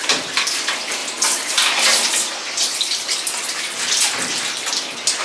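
Shower water running and splashing as a cat is washed in a grooming tub: a steady rush of water with irregular splashes.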